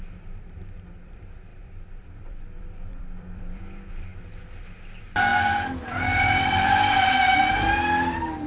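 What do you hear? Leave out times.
Toyota 86's 2.0-litre flat-four engine running hard under load, heard in a string of edited clips.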